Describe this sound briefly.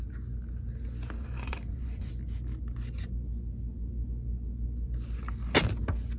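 Paper pages of a sewing machine instruction booklet being handled and turned.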